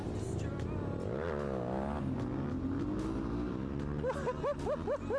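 Dirt bike engines running under throttle, their pitch rising and falling as the bikes ride together and one passes another. Near the end a quickly warbling tone repeats several times over the engines.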